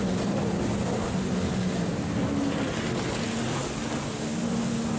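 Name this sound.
jet ski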